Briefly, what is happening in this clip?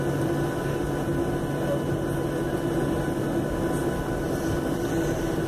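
Steady cabin noise of a Boeing 737-800 taxiing with its CFM56 jet engines at idle: an even rush with two low, steady droning hums underneath.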